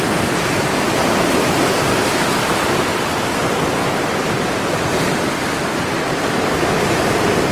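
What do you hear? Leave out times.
Small Lake Superior waves breaking against rocks and washing over a flat rock shoreline.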